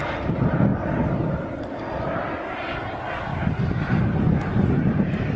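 Turbine engine of a radio-controlled F-14 Tomcat model jet in flight: a steady jet rush that dips a little in the middle and swells again about three and a half seconds in.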